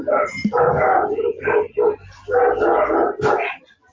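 A dog barking repeatedly in short bursts, picked up through a video-call microphone.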